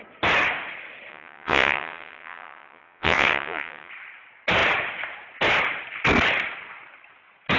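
Gunfire: eight single shots at irregular intervals, each a sharp crack followed by an echo that dies away over about a second.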